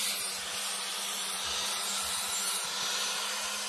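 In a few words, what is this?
angle grinder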